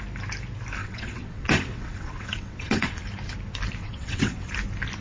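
Macaroni salad dressed with mayonnaise being stirred and turned in a plastic bowl: soft wet squishing of the pasta, with two sharp clicks about a second apart, the first nearly two seconds in.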